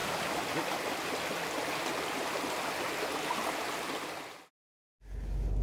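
Steady rushing noise of running water, with no pauses, fading out just before four and a half seconds in. After a brief silence a low vehicle-cabin hum begins near the end.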